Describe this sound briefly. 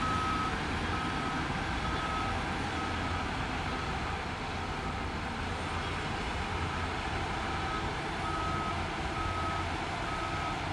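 Heavy earthmoving machinery.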